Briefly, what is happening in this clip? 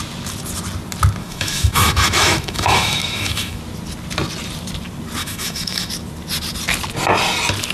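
Chef's knife chopping a red chili pepper on a wooden cutting board.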